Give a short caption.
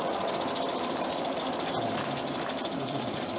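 G-scale model steam locomotive running past with its train.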